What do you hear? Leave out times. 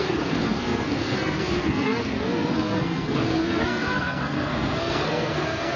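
A pack of kartcross buggies racing on a dirt track.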